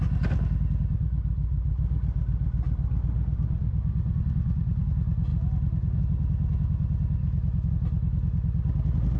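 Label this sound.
motorcycle engine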